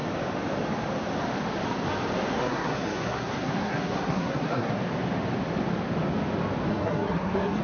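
Steady rushing background noise of a large, echoing hotel atrium, with no distinct events standing out.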